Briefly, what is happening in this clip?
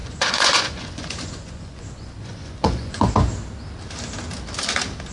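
Sheet of car window tint film crackling and scratching as it is handled and pressed onto the rear window glass.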